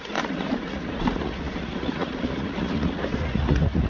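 Mountain bike ridden over a rocky dirt trail: tyres crunching and the bike rattling, with several sharp knocks as it hits stones, and wind buffeting the microphone.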